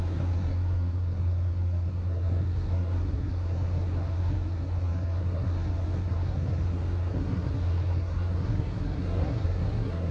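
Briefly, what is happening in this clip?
Cessna 150's four-cylinder Continental O-200 engine and propeller running steadily in flight, heard from inside the cabin as a loud, even drone with a hiss of air above it.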